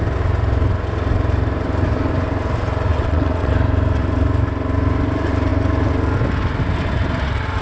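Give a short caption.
Side-by-side utility vehicle driving along, its engine running steadily.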